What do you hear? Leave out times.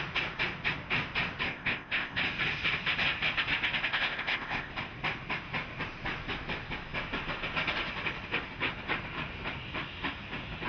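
Two NSW 38 class Pacific steam locomotives, 3801 and 3830, double-heading a passenger train.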